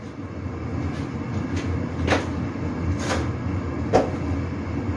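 Three sharp clicks and knocks of kitchen handling, about a second apart, over a steady low hum.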